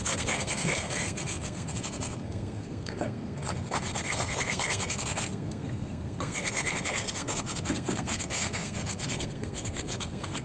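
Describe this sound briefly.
A toothbrush scrubbing a clear plastic phone case coated in a baking soda and cola paste: faint rubbing and scratching in uneven bursts.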